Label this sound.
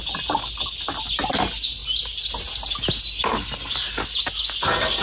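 knife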